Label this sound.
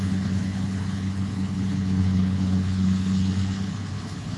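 combine harvester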